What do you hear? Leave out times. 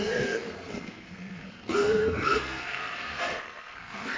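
Radio-controlled monster truck's motor whining, the pitch rising and falling again and again as it speeds up and slows.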